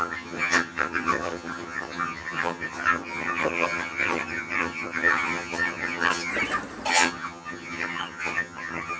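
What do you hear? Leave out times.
A large flock of white broiler chickens clucking and chirping all at once, a dense, continuous chatter with a few louder calls standing out now and then.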